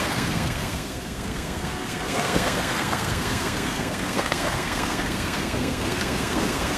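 Small waves washing onto a rocky lagoon shore, with wind buffeting the microphone.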